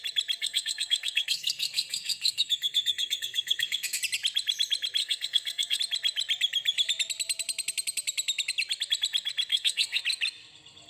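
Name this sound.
lovebird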